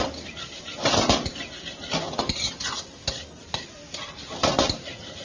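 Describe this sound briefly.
Metal spatula clanging and scraping against a steel wok as diced jackfruit and vegetables are stir-fried.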